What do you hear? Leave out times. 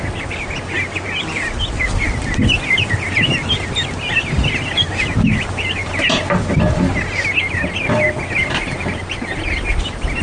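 A flock of Rouen ducklings peeping continuously, many short high calls overlapping.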